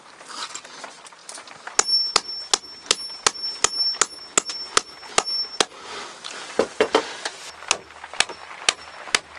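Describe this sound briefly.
A metal hand tool knocking on a wooden log post.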